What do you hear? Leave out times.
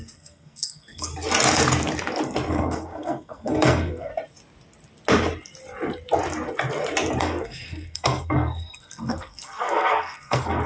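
Steel spoon stirring maize flour into boiling water in a steel pot: irregular scraping and sloshing.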